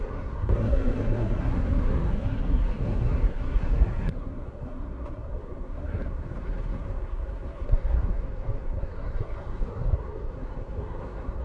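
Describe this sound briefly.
Wind and engine noise from a Suzuki V-Strom SX 250's single-cylinder engine riding through city traffic, with other vehicles' horns honking several times. The sound cuts abruptly a few times from one riding clip to the next.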